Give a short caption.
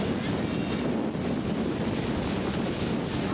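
Wind buffeting the microphone and the steady rush of water from a motorboat running at speed, loud and unbroken throughout.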